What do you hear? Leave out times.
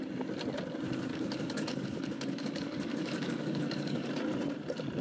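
Dry-toboggan sled running fast down its trough track, a steady rumble with an unbroken stream of knocks and rattles.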